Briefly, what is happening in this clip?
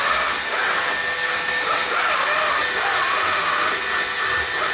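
Diunamai WD-G500 robot vacuum cleaner running on a stone tabletop: a steady motor hum and whine, with irregular rubbing and knocking as it drives and turns.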